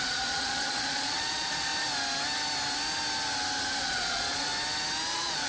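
CineLog35 ducted FPV cinewhoop drone in flight: its brushless motors and propellers give a continuous whine over a rush of air, and the pitch wavers up and down as the throttle changes.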